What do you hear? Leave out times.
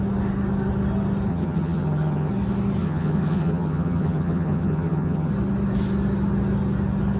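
Steady low machine hum with a constant droning tone, unchanging throughout.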